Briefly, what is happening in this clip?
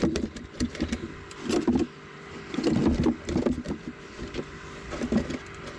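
A white plastic jerry can being tipped and handled to shake live mullet bait out into a hand: irregular knocks and rustles of the plastic, with water sloshing.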